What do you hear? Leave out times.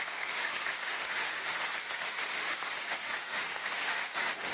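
Audience applause: loud, dense, steady clapping from a full hall.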